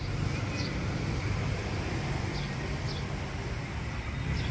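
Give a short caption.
Steady city street traffic noise: the low rumble of passing cars and motorbikes.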